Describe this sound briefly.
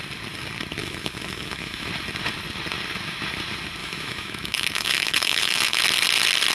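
Ground fountain firework 'The Scrambler' spraying sparks.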